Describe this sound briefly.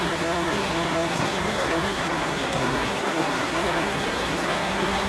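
Steady mechanical whir with a low, even hum, like a ventilation fan running, with a few faint light clicks over it.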